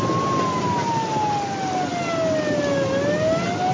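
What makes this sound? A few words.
siren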